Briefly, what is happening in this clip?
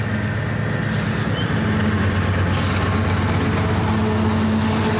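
Canadian Pacific GE AC4400CW diesel locomotives working under power as a departing freight train crosses a steel girder bridge.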